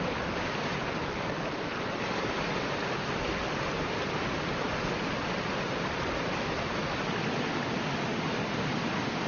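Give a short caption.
Waterfall rushing: a steady, dense rush of whitewater cascading over rock ledges.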